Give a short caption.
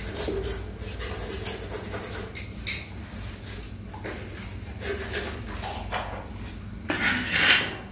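Hard plastic PVC pipe fittings being handled and rubbed against each other and the gritty ground, giving irregular scrapes and light knocks.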